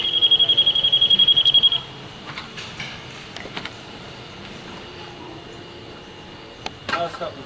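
Sound from an old 8mm camcorder tape recorded outdoors: steady tape hiss with a high, rapidly pulsing insect trill that stops about one and a half seconds in. A sharp knock comes near the end, followed by a voice.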